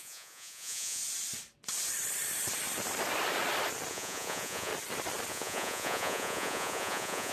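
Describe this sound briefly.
Powermax 45 plasma cutter cutting half-inch steel plate.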